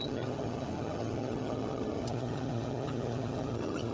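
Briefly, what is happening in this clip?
A steady mechanical hum whose low pitch steps up and down a few times, with several bursts of rapid rattling clicks.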